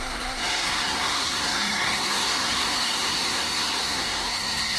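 Cordless rotary tool spinning at high speed, its bit boring into plastic grille trim, giving a steady high whine. The pitch steps up about two seconds in as the tool speeds up.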